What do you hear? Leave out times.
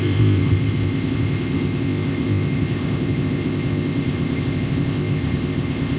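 Boeing 777-300ER's GE90 turbofan engine running steadily, heard from inside the cabin.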